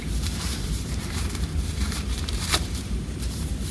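Clean exam gloves being pulled onto the hands: faint rustling of the glove material, with a sharp little click late on.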